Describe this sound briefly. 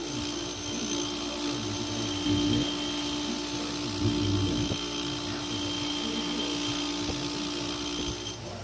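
Delta bench grinder running with a wire wheel, a steady motor whine with the scratchy brushing of a steel head bolt's threads held against the wheel. The wheel is cleaning rust and junk out of the threads so the bolt will torque properly.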